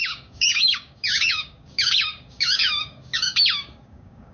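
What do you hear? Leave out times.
A dachshund chewing a small rubber squeaky toy.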